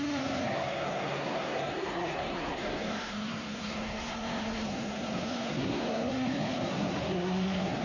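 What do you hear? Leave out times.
Engines of pulling trucks and tractors running flat out under load, loud and steady, the engine note wavering and climbing in pitch.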